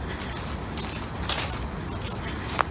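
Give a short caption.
A steady, high-pitched insect trill holding one unchanging tone, over a faint low rustle.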